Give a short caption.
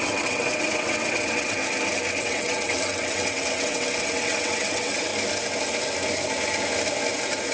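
JMT WV260 metal-cutting band saw running steadily as its blade cuts through square metal tubing.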